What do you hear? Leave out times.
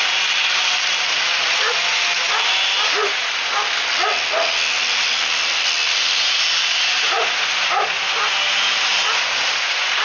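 Wood chipper engine running steadily, its pitch wavering a little.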